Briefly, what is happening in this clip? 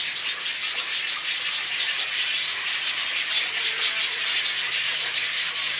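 Mixed waterbird nesting colony of egrets, roseate spoonbills and cormorants: a dense, continuous chatter of many birds calling at once.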